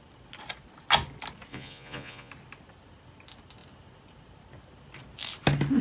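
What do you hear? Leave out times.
Scattered light plastic clicks and taps from a Dell Inspiron N5110 laptop being handled on a hard table.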